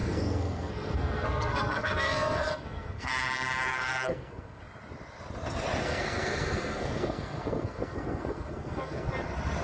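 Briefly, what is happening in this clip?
A convoy of heavy trucks driving past with their diesel engines running, while their horns sound again and again.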